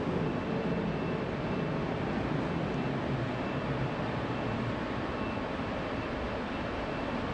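DB Class 112 electric locomotive pulling slowly out of the station: a loud, steady running noise with a faint high tone that comes and goes.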